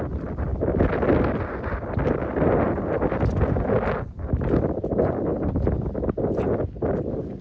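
Walking in snow boots through wet mud, steps about once a second, under a steady rustle of nylon rain pants and wind buffeting the microphone.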